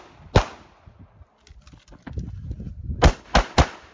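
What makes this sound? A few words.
pistol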